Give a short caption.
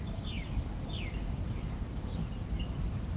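Outdoor dawn insect and bird sounds.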